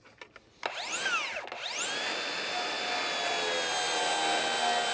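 DEWALT DCS577 FlexVolt 60V cordless rear-handle circular saw. About a second in, its motor whines up and winds straight back down, then spins up again and runs at a steady high whine, the blade not yet in the wood.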